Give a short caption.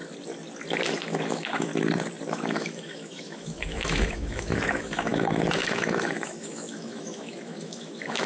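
Water splashing and dripping at a bird pond, in irregular short splashes.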